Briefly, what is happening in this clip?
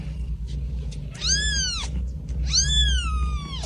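Newborn kitten mewing: about five thin, high-pitched cries that rise and fall, the last two loudest, over a steady low rumble.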